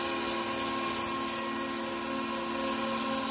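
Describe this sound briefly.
A 10 hp ultra-fine impact pulverizer (hammer mill) running at steady speed: a continuous hum and whine that holds several unchanging tones.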